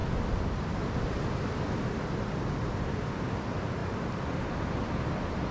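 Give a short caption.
Ocean surf breaking on the shore with wind: a steady, unbroken rushing noise.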